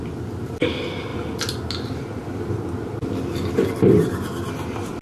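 Small handling sounds of a toothpaste tube and toothbrush as paste is squeezed on, then soft repeated scrubbing of a toothbrush on teeth in the second half, with one short louder bump a little past the middle.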